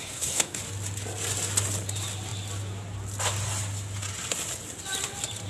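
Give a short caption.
Wet sand-and-cement lumps crumbled and squeezed by hand over a plastic tub: gritty crackling and crunching, with crumbs and powder pattering down into the tub and sharp clicks as pieces break.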